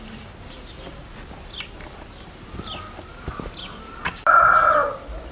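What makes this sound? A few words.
rooster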